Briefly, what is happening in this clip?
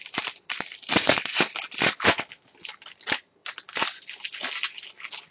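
A cardboard hobby box being opened and foil trading-card packs handled, with irregular crinkling, rustling and tearing of wrapper and cardboard.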